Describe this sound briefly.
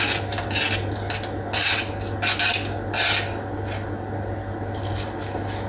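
Chopsticks scraping and tapping sliced shiitake mushrooms off a plastic cutting board into a pot of stock: a string of short scrapes.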